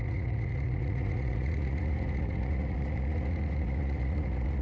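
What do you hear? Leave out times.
Car engine and road noise heard from inside the cabin while driving, loud and steady, with a constant high-pitched whine running under it.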